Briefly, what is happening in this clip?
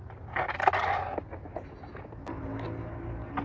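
Plastic planter pots scraping and knocking against each other as they are handled and stacked: a few short bursts of scraping with scattered clicks between them.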